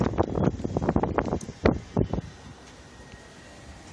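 Wind buffeting a phone's microphone outdoors, in irregular gusts for the first couple of seconds, then easing to a steadier low rumble.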